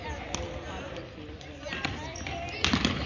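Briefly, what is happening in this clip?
Futsal ball being kicked and bouncing on a hardwood gym floor.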